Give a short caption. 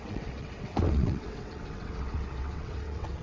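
Ford Transit Custom van's sliding side door being worked.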